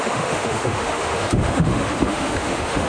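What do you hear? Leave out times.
Shallow river water rushing over a riffle around a canoe, a steady wash, with wind rumbling on the microphone.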